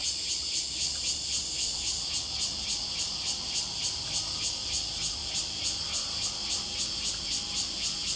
明峰村, Beinan Township - Morning in the mountains
Morning in the mountains, Cicadas sound, Birdsong, Traffic Sound
Zoom H2n MS +XY